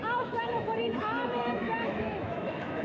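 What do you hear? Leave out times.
Voices of a crowd: many people talking over one another.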